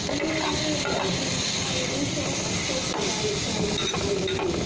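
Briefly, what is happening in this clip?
Sliced onion and garlic sizzling in hot oil in a frying pan, with a steady hiss. A metal spatula stirs them, scraping and tapping against the pan in irregular strokes.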